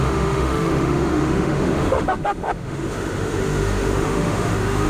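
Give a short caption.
100 cc single-speed pit bike engine running under throttle.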